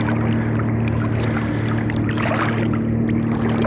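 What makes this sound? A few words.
water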